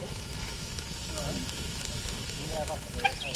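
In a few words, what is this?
campfire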